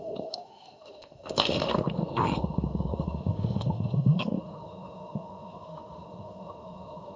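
Water splashing and bubbling heard underwater as a finned freediver duck-dives from the surface, loud for about three seconds, then settling into a steady underwater background noise.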